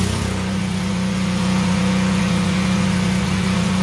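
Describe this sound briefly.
DeWalt 3600 PSI gas pressure washer being pull-started for its first run: a couple of tugs on the recoil starter.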